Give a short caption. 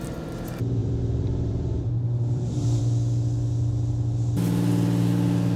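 Automatic car wash heard from inside the car: a steady machinery hum that shifts in pitch a few times, over the hiss of water spraying on the windows.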